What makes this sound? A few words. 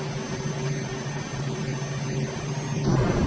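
game vehicle engine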